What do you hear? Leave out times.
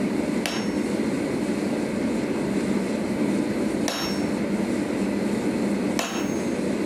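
A hand hammer strikes a handled top tool held on a red-hot steel sword-guard bar on the anvil, each blow ringing metallically.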